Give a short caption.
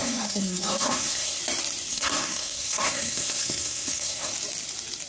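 Chopped garlic, ginger and onion sizzling in hot oil in a stainless steel pot while a metal utensil stirs them, with frequent clicks and scrapes of metal against the pot.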